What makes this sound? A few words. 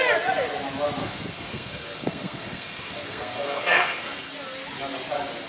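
voices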